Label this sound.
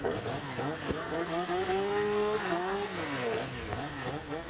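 chainsaw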